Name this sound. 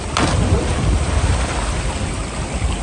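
splash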